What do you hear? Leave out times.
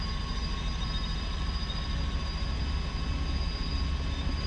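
Helicopter in flight heard from inside the cockpit: a steady deep rotor and engine drone with a fast low pulsing and a thin, steady high whine over it.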